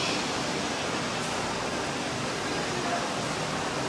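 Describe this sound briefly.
CNC multi-head boring machine with servo-driven drill heads running: a steady mechanical noise under a murmur of voices.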